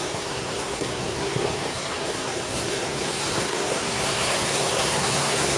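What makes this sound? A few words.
waves, waterfall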